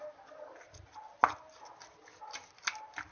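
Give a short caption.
A hand mixing thick maida-and-curd batter in a steel bowl: soft wet squelching with a few sharp knocks of fingers against the bowl.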